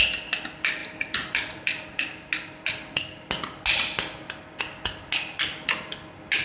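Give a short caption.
A hand tool repeatedly knocking and scraping against the steel rollers of a lab two-roll mill as melting polypropylene is worked and mixed on them.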